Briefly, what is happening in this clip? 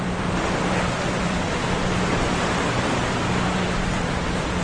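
Steady rush of sea water and wind as a boat moves through the sea, with a steady low engine hum beneath it.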